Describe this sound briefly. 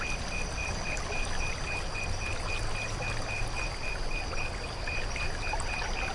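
Night lake-and-forest ambience: water trickling steadily under crickets chirping in an even rhythm and a high insect drone.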